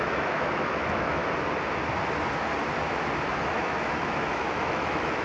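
Loud, steady industrial noise from an Archer Daniels Midland processing plant: an even rush with no pitch or rhythm, unchanging throughout.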